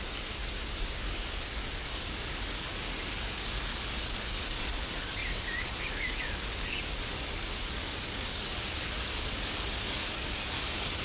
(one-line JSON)
{"title": "Jelena-Santic-Friedenspark, Marzahn, Berlin - wind in reed, cuckoo calling", "date": "2015-05-23 18:55:00", "description": "on a wooden bridge over the river Wuhle, wind in reed, call of a cuckoo\n(SD702, DPA4060)", "latitude": "52.53", "longitude": "13.59", "altitude": "41", "timezone": "Europe/Berlin"}